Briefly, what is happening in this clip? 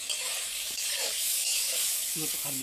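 Pork frying in hot oil in a steel kadai with a steady sizzle, stirred with a metal spatula that clicks and scrapes against the pan. A few short wavering pitched sounds come and go in the background.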